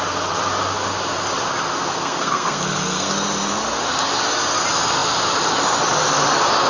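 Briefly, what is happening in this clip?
City street traffic under a steady rush of noise from a moving bicycle.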